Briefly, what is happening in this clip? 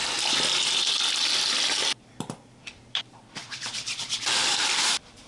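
A steady rush like running water.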